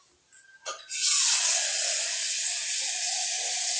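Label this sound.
water tap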